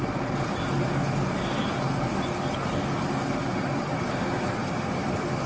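Steady background noise: an even hiss with a faint low hum, unchanging throughout.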